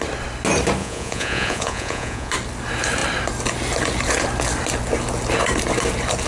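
Cobbler topping of flour and heavy cream being mixed in a glass mixing bowl, with light clicks and scrapes against the glass and a couple of louder knocks.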